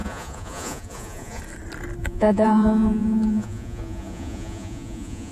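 A cardboard box lid being opened, a soft scraping rustle, followed about two seconds in by a woman's drawn-out vocal sound held at one pitch for just over a second.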